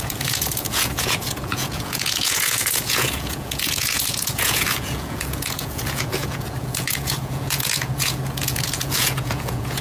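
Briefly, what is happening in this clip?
Hands squeezing and pulling apart thick pink slime with crunchy yellow bits, making irregular bursts of crackling and crinkling. After a short silent gap, a hand presses bead-filled slime in a plastic tub, with denser crackling.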